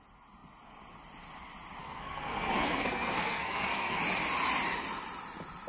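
Yellow-and-white electric multiple unit passing close at speed: the rush of wheels on rails and air swells to a loud peak and then fades as the train goes by. A few sharp knocks come near the end.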